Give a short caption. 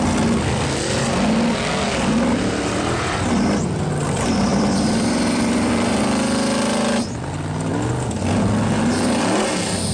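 Engines of several tube-frame racing buggies revving hard and unevenly, rising and falling in pitch and overlapping, as they claw up a rocky dirt hill.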